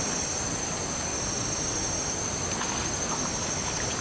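Steady high-pitched insect chorus, with a few faint clicks about three seconds in as hands handle the fishing line and grass.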